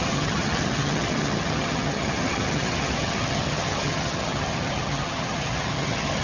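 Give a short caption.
Ocean surf breaking and washing over lava rocks.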